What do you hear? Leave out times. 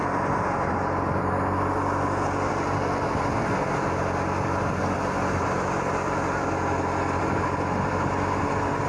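Tractor-powered wheat thresher running steadily: the tractor engine's even drone and the threshing machine turning at constant speed.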